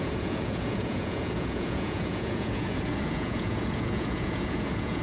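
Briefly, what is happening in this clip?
Grouper fillets frying in butter in a skillet.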